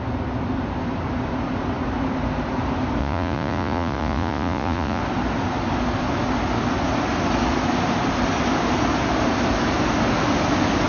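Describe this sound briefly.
Rubber-tyred Montreal Metro Azur (MPM-10) train pulling into the station.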